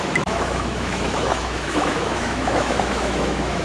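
Steady rushing and splashing of an underground river's water through small rapids, with a brief dropout under half a second in.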